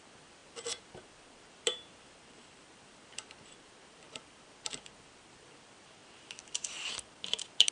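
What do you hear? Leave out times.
Small full-metal engine-model parts clicking and clinking as they are handled and fitted together.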